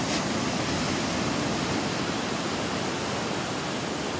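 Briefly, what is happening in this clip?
Ocean surf breaking and washing up the beach.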